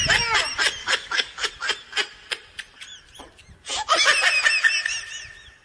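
High-pitched, hearty laughter in quick ha-ha pulses. A long run comes first, then a short lull, then a second burst about three and a half seconds in.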